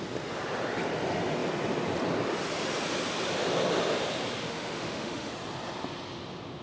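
Water from an automatic car wash spraying over the car, heard from inside the cabin: a steady rushing that swells about three and a half seconds in and fades toward the end.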